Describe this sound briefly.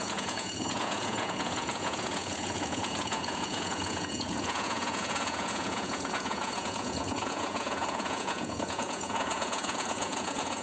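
Tractor-tyre rubber cutting machine chopping rubber strips with a fast, steady mechanical clatter.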